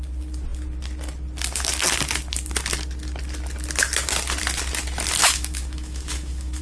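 Plastic shrink-wrap being crinkled and torn off a Blu-ray case, in irregular crackles with louder bursts about one and a half, three and a half and five seconds in.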